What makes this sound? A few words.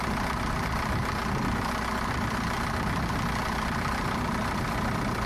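tractor engine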